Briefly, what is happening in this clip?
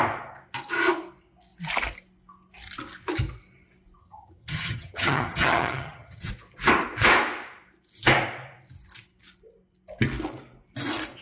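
Cabbage pieces splashing into a stainless steel bowl of water as they are washed, mixed with a kitchen knife cutting through cabbage on a plastic cutting board. The sounds come as irregular separate splashes and crunches.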